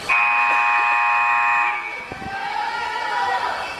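Sports-hall scoreboard buzzer sounding one steady, loud blast of about a second and a half, which cuts off abruptly. Girls' voices calling out follow.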